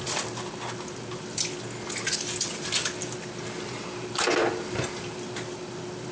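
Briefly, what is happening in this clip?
French billhook chopping through a raw chicken carcass onto a cutting board.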